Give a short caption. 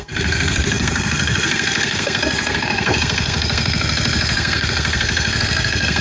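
A vehicle engine running steadily.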